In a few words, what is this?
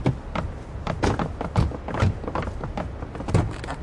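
knocks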